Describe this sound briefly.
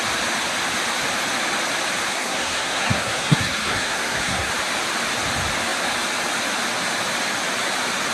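Waterfall pouring down a rock face into a plunge pool: a steady, even rush of falling water.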